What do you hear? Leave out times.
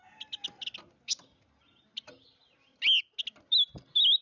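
Silver-eared mesia singing: repeated phrases of quick whistled notes and fast buzzy trills.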